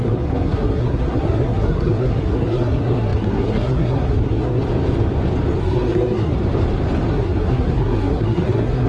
[IIIV+tdr] - Vukov Spomenik, stanica: hol